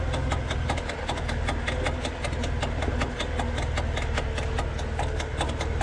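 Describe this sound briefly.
Jeep Wrangler JK running with a quick, regular clicking from under the front end, heard from beneath the vehicle; the clicking is the noise the owner puts down to the front driveshaft, whose joint boot is ripped and strained by a 4-inch lift.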